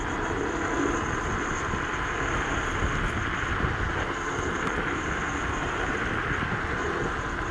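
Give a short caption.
Dualtron electric scooter riding fast: wind buffeting the microphone and tyre noise.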